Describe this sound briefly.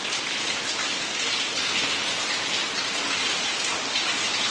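Steady rain falling, a continuous hiss flecked with many separate drop hits.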